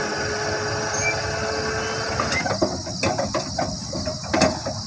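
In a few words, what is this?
crossing gate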